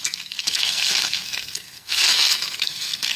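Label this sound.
dry leaves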